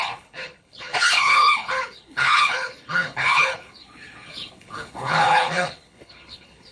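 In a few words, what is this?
goose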